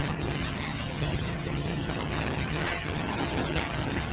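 Strong storm wind and heavy rain: a loud, steady rushing noise.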